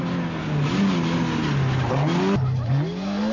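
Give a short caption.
Opel Corsa A rally car's engine revving hard at close range.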